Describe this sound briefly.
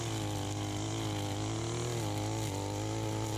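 Gas-powered string trimmer running as it cuts through ferns and weeds, its engine speed wavering up and down with the cutting and easing off briefly a few times.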